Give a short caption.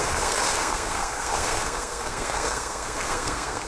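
Spatula stirring a pot of simmering minced-beef bolognese sauce, wet stirring sounds over the sauce's steady bubbling.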